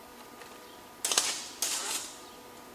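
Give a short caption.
Stick-welding arc crackling in short bursts, as tack welds are struck on the Cat D5C dozer's blade yoke.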